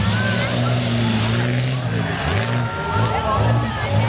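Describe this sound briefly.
School bus engines running and revving as the buses manoeuvre, under steady crowd voices.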